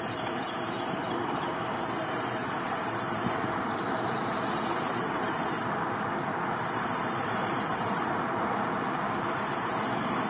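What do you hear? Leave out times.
Steady outdoor nature ambience.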